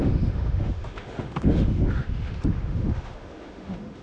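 Wind buffeting the microphone, with a few light knocks.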